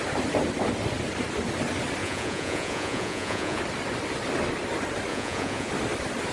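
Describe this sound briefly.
Cyclone-force wind blowing steadily and buffeting the microphone.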